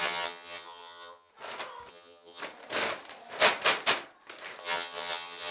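A paper sack of scratch grain rustling and crinkling as it is handled and its top is pulled open, in several separate bursts, the loudest about three to four seconds in.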